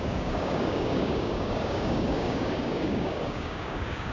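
Sea surf breaking and washing against rocks, a loud steady rush that swells in the middle as a wave surges in.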